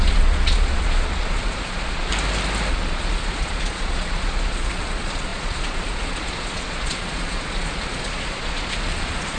Sec., Yuanshan Rd., Datong Township - Small village
Rainy Day, Thunderstorm, Small village, Traffic Sound, At the roadside
Sony PCM D50+ Soundman OKM II
Datong Township, Yilan County, Taiwan